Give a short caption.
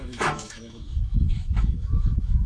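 A large catfish being handled on a steel platform scale: low thuds and knocks against the metal platform.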